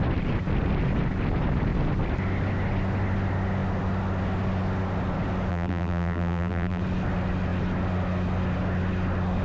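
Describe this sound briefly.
Motorcycle riding at highway speed: steady wind rush on the handlebar-mounted microphone over the engine's drone.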